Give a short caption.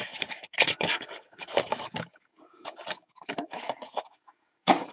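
A cardboard trading-card hobby box being handled and opened by hand: irregular bursts of scraping, crunching and tearing of cardboard and wrapping, with a few sharp knocks against the table.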